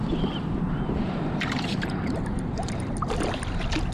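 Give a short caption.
Water sloshing against a plastic fishing kayak's hull over a steady low rumble. Scattered sharp knocks and splashes come from a hooked redfish thrashing at the surface beside the boat and from handling the gear.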